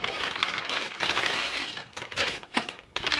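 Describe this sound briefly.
Takeout packaging being handled: paper and plastic crinkling and rustling in a quick, uneven run of crackles.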